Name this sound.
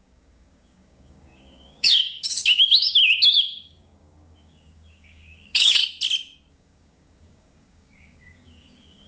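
thrush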